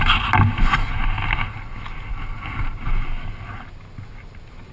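Handling noise as the camera pole is gripped and moved, with a sharp knock about half a second in, then water lapping against a Hobie sailing kayak's hull with light wind on the microphone, quieter from about four seconds in.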